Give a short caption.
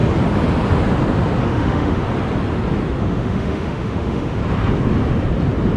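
Ocean surf washing onto a sandy beach, with wind on the microphone.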